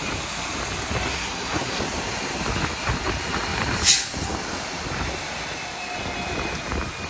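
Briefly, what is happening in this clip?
Open-top double-decker tour bus on the move, heard from its upper deck: a steady low engine rumble and road noise with faint squeals.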